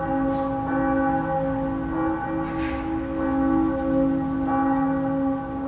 Berlin Bürknerstr., backyard window - distant sunday churchbells
07.12.2008 10:50, sunday church bells, winter morning
Berlin, Germany